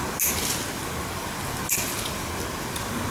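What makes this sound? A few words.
nail cutter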